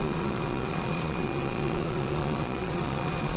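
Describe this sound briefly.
Sawmill machinery running steadily: a constant engine hum with a thin, steady high whine over it.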